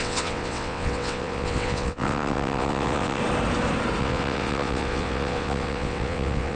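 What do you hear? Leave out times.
Steady hum of a forklift's engine running.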